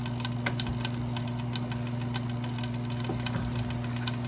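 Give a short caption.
A steady low mechanical hum, like a motor running, with faint scattered ticks over it.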